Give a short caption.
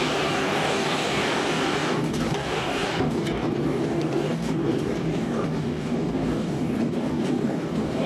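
Steady rushing airflow noise in a glider's cockpit during a low final approach and landing.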